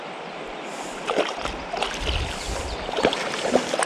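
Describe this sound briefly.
River water flowing and sloshing right at the microphone.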